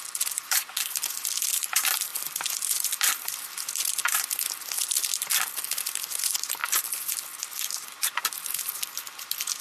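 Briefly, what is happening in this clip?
Small cardboard eyeshadow packages being opened and handled: a rapid, irregular run of papery crinkles, tearing and light clicks as the pans are pushed out of their sleeves.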